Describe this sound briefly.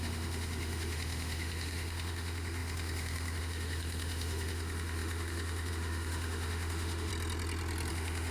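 Powertrac Euro 55 tractor's diesel engine running steadily under load as it pulls a rotavator through a flooded paddy, with a strong, even low hum.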